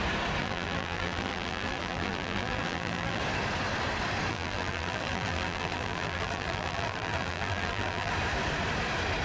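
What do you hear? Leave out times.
Freight train cars rolling past, a steady, even noise of steel wheels on rail that holds at one level throughout.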